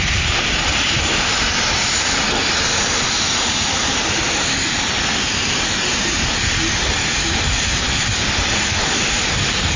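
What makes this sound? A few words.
spray gun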